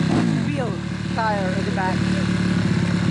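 A motorcycle engine idling steadily, with a few short falling-pitched sounds over it about half a second and a second in.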